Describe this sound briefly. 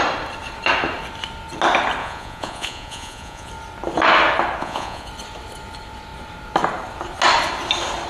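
Short mitered pine strips being set down and knocked together on a workbench: about fourteen sharp wooden clacks at irregular intervals, each dying away quickly.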